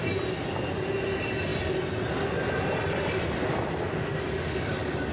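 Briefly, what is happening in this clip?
Approaching diesel freight locomotive sounding its horn in the long, long, short, long grade-crossing pattern over the steady rumble of its engine.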